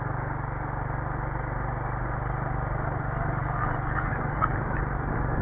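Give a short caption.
Motorcycle engine running steadily at low speed while riding over a broken, potholed road.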